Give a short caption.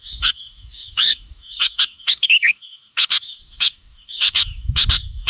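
Sooty-headed bulbul singing loudly and almost nonstop.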